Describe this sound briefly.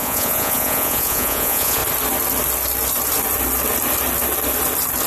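Shower spray running steadily onto a wet boot and the bathtub floor: a continuous rush of water.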